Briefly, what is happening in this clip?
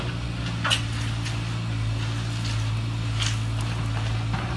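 Steady engine-idle drone at an unchanging pitch, with a few short gritty scrapes and clicks as a toy excavator bucket digs into sand.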